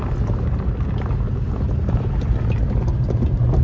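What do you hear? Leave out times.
Vehicle cabin noise while driving on a dirt road: a steady low drone from the engine and tyres, with frequent clicks and rattles from gravel and bumps.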